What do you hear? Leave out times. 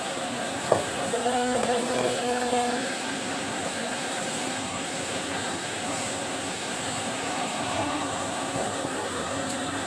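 A steady hiss from cooking on the stove.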